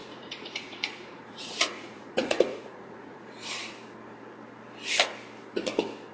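Soft clicks and taps of plastic VHS tape cases being picked up and handled, in small clusters, with a couple of soft breathy puffs in between.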